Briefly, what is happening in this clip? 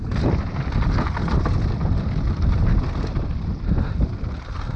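Mountain bike descending a rocky dirt trail: tyres rolling over dirt and stones and the bike rattling, with wind buffeting the microphone and a few sharp knocks from hitting rocks.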